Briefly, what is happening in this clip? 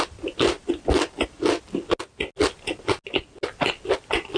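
Crunchy bites and chewing of oranda, a Korean bar of puffed grains bound in syrup: continual crisp crackling.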